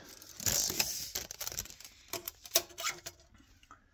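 Handling noise: a short rustle, then a scatter of light clicks and taps, as an extended steel tape measure and the camera are moved from one benchtop drill press to the other.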